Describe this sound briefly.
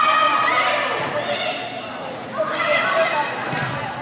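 Voices of players and spectators shouting and calling out during an indoor youth soccer game, in a large echoing hall.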